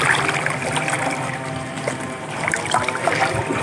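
Kayak paddle dipping and pulling through calm water, with drips and scattered small knocks.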